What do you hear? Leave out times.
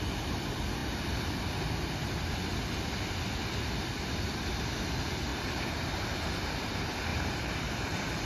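Tahquamenon Upper Falls, a wide, heavy sheet of tannin-brown river water, pouring over its ledge into the pool below: a loud, steady, unbroken rush of falling water.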